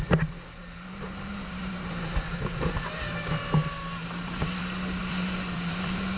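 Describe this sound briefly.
Yamaha WaveRunner jet ski engine running at speed.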